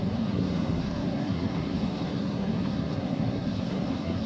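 Diesel engine of a John Deere 200G tracked excavator running steadily as the machine moves onto a truck's flatbed.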